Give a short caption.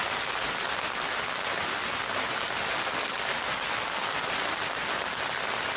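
Steady rain falling on a surface: many small drop impacts over an even hiss, with no change in strength.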